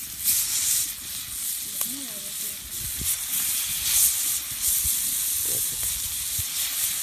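Marinated fish pieces shallow-frying in hot oil on a large flat metal griddle pan, a steady sizzle that flares up louder a couple of times as more pieces are laid in.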